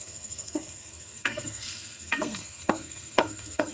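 Wooden spatula stirring beef mince in a metal karahi, scraping and knocking against the pan in a quick run of strokes from about one and a half seconds in.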